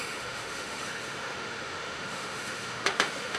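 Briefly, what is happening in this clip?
Coffee grounds being emptied from a blade grinder's cup into a glass French press carafe.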